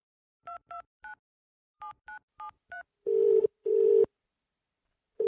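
Touch-tone telephone keypad dialing a number: nine quick two-tone beeps in three short groups. Then the ringback tone on the line rings twice in a double-ring pattern as the call rings out unanswered.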